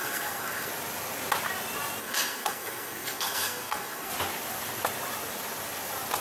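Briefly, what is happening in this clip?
Thai roti pancake dough being patted and pressed flat on a stainless-steel counter with light, quick taps.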